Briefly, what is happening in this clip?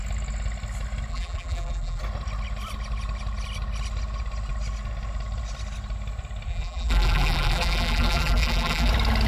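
Tractor diesel engine running steadily while pulling a tine cultivator through a cotton field, at a distance for most of the time.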